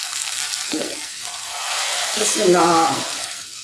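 Hot oil with fried onion, garlic, tomato and cumin (a tarka for dal) sizzling in a frying pan, a steady hiss that fades slightly towards the end.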